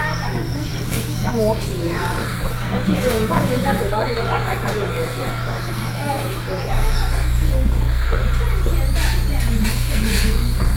Mother and child, Dental Clinic, TV sound, Physicians and the public dialogue, Binaural recordings, Sony Pcm d50+ Soundman OKM II
Beitou District, Taipei City, Taiwan